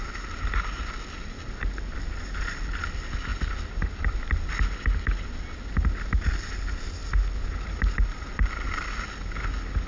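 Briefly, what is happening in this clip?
Wind rumbling on a pole-held camera's microphone and skis sliding over snow during a downhill run.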